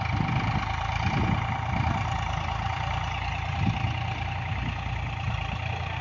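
Eicher 485 tractor's three-cylinder diesel engine running steadily under load as it pulls a cultivator through the soil, a constant drone with a steady whining tone over it. The sound cuts off suddenly near the end.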